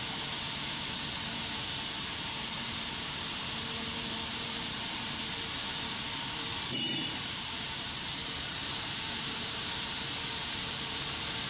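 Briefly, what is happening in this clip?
Steady machine noise.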